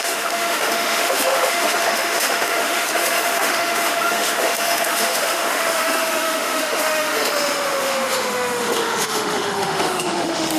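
Supermarket checkout conveyor belt's motor whining steadily, its pitch sliding slowly lower over the second half as it slows, with scattered clicks of groceries being handled on the belt.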